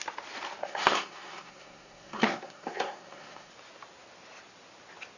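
Hands handling cardboard packaging and lifting out a small plastic-cased monitor: a few short scrapes and rustles. The loudest is about a second in, another comes around two and a half seconds in, and a couple of faint clicks follow near the end.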